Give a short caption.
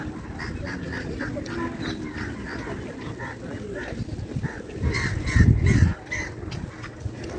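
Outdoor ambience of birds calling in short repeated calls.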